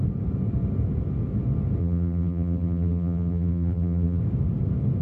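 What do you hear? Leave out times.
Embraer E175's GE CF34 turbofan engines at takeoff thrust, heard inside the cabin as the jet lifts off and climbs: a steady low rushing noise with faint steady whining tones above it.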